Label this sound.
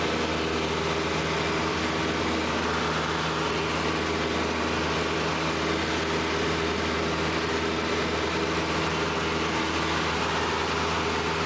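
light aircraft engine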